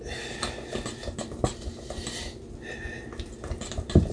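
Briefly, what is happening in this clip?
Thick cake batter being beaten by hand in a stainless steel mixing bowl, the utensil scraping and clicking irregularly against the metal.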